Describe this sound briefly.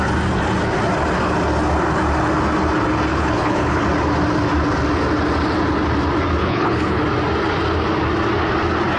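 Engines of a pack of race cars running laps on an oval track: a loud, continuous drone whose pitch drifts slowly up and down as the field goes round.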